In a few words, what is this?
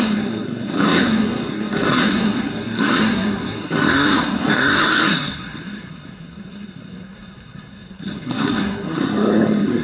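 ATV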